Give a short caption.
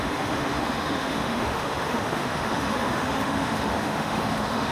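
Steady rushing of flowing river water.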